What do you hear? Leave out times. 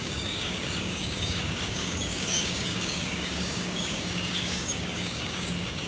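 Many blackbirds calling in the treetops: a continuous mass of overlapping high chirps and chatter.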